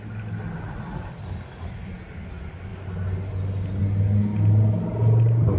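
A Lamborghini supercar's engine running with a deep, loud note as the car turns through the junction and passes by. The note grows louder from about three seconds in, over lighter street traffic noise.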